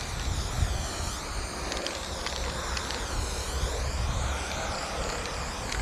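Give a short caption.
Aerosol spray-paint can hissing almost without a break as paint is sprayed onto a cinder-block wall, the hiss shifting in tone as the can sweeps back and forth. Wind rumbles on the microphone underneath.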